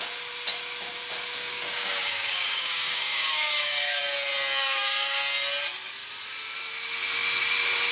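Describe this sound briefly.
Sharp, irregular hammer strikes on a steel window-grill frame, typical of chipping slag off fresh welds.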